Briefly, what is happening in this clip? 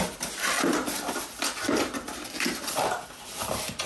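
Handling noises from a small cardboard box holding the replacement refrigerator fan motor being picked up and opened.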